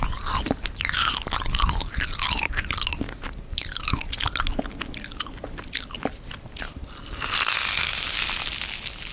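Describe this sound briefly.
Close-miked crunching and chewing of crispy yugwa, Korean fried glutinous-rice cookies coated in puffed rice.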